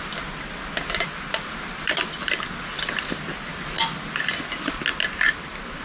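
Light clicks and rattles of small stove parts being handled and fitted together, a Dragoon Sabot II backpacking stove and its stand, with one sharp click about three and a half seconds in.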